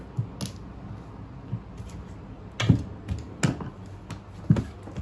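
Irregular clicks and knocks of hard tools and plastic cases being handled and set down, the loudest about three, three and a half and nearly five seconds in.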